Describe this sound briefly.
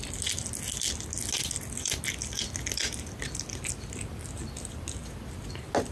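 A young tabby cat chewing and tearing at raw goose neck close to the microphone: crisp, irregular crunches and wet clicks.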